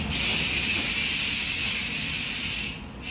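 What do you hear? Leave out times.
Air spray gun hissing as paint is sprayed onto a car panel: a few short trigger spurts.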